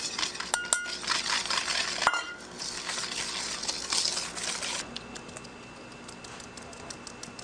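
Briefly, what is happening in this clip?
A wire balloon whisk beating egg yolks in a stainless steel mixing bowl: its wires scrape and swish against the metal.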